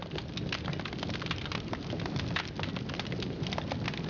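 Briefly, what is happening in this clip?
Dense, rain-like crackle: a steady patter of many small clicks over a low rumble.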